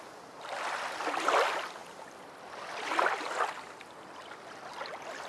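Water washing in swells, like small waves breaking on a shore: two surges about a second and a half apart, each rising and falling away, then a fainter one near the end.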